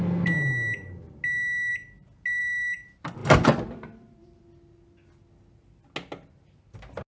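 Microwave oven running with a steady hum that winds down as the cycle ends, then three long beeps signalling the food is done. A loud clunk of the door opening follows about three seconds in, with a couple of small clicks near the end.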